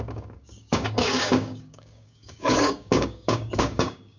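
Cast-iron Harley Sportster cylinder barrels being handled on a workbench: a few clunks, clinks and scrapes as they are picked up, turned over and set down.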